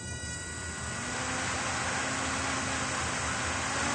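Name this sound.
quadcopter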